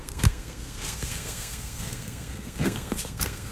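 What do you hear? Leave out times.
Handling noise from a phone being carried and moved around.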